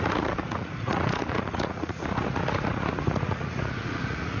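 Wind rushing over the microphone together with road noise from a car travelling at highway speed, an irregular, gusting rush.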